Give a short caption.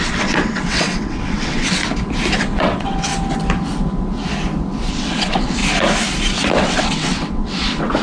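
Unboxing handling noise: a small cardboard box being opened and clear plastic packaging sleeves rustling as parts are lifted out, with many short, irregular taps and scrapes.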